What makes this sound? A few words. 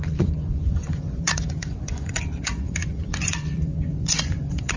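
craft tools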